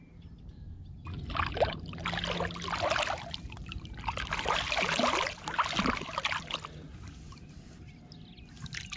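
Water splashing as a largemouth bass is lowered by hand into the water and released, the fish kicking free. Two spells of splashing, about one and a half seconds in and again about four and a half seconds in, with a short splash near the end.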